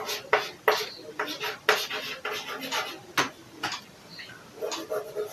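Chalk writing on a chalkboard: a faint, irregular run of short taps and scratches as a word is written stroke by stroke.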